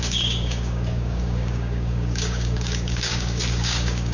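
Foil trading-card pack wrappers crinkling and cards rustling in the hands as packs are opened, in a few short bursts over a steady low hum.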